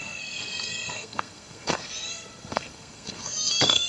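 Cats meowing: three high-pitched meows, a long one, a short one, then the loudest about three and a half seconds in, followed by a sharp click.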